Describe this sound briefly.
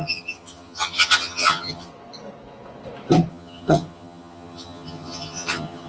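Hyundai 3.3 V6 intake manifold knocking and clicking against the engine as it is worked by hand onto its new gasket, not yet dropping into place. A few sharp knocks.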